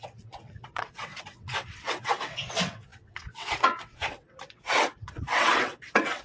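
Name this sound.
scraper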